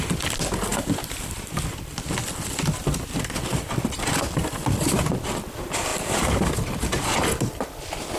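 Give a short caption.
Cardboard packaging being handled and pulled apart during unboxing: crinkling and tearing, with scattered sharp knocks and clicks.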